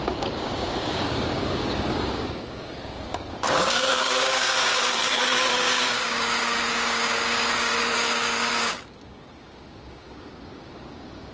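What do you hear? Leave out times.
Small plug-in personal blender running as it blends a fruit smoothie.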